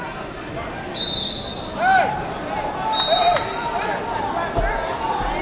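Two short blasts of a referee's whistle, one about half a second in and a shorter one about two and a half seconds in, over shouting and voices echoing in a large gym hall.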